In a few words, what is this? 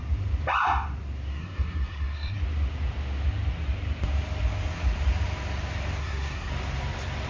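siren speaker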